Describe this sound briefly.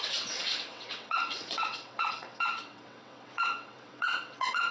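A squeaky plush dog toy being squeaked over and over as West Highland white terriers chew and tug at it.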